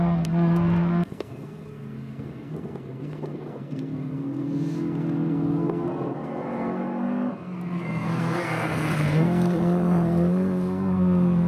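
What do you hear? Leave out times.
Historic rally cars driven flat out on a gravel stage. The first car's engine revs hard, dropping in pitch a few times at gear changes and lifts as it goes past.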